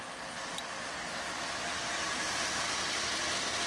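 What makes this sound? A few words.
freight train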